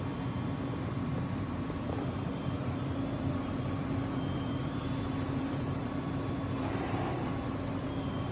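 Schiess 6 DKE 140 vertical turret lathe running under power: a steady mechanical hum with one strong steady pitched tone over it.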